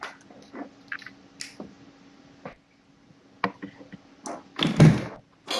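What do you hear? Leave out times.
Scattered knocks and clicks over a steady low hum.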